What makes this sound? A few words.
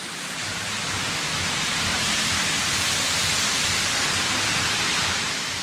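noise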